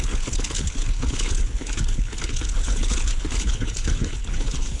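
Mountain bike riding down concrete steps and onto a dirt trail: a rapid, uneven clatter and rattle of the chain and frame over the bumps, with wind rumbling on the handlebar camera's microphone.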